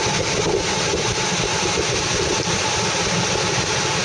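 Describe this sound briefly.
Steady car engine and road noise heard from inside the cabin of a slowly moving car.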